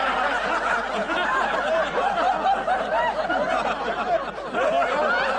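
Many people laughing at once, fading out near the end.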